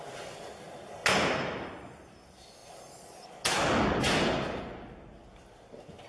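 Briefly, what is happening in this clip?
Four single rifle shots from a Kalashnikov-type rifle fired out of a room.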